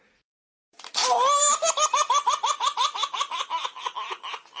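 Loud, high-pitched laughter: a long run of rapid 'ha-ha-ha' pulses, about five a second, starting about a second in after a brief silence.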